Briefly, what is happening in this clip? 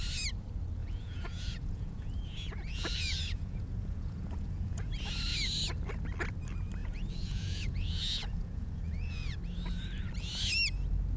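Young Eurasian coots calling.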